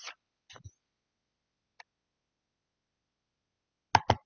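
A short rustling noise right at the start, then near silence with one faint tick, then two sharp clicks in quick succession near the end.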